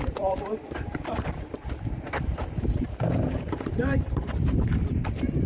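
A basketball bouncing on a concrete court in uneven thuds, with players' shouts and voices in between.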